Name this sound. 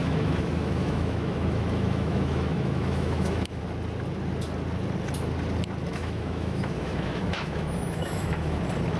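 boat engine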